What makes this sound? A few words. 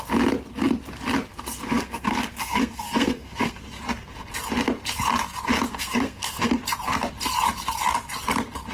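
ice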